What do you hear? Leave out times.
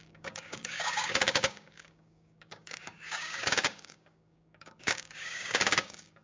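Metal lug bolts clink and tick lightly against the alloy wheel as they are threaded in by hand.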